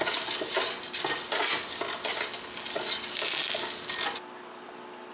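Metal knife blade stirring liquid in a stainless steel pot, scraping and clinking against the sides and bottom in quick, irregular strokes. The sound cuts off suddenly about four seconds in, leaving a faint steady hum.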